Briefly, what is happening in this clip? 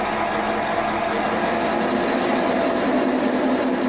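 Metal lathe running steadily while a boring bar takes a light finishing cut inside a cast iron engine cylinder bore.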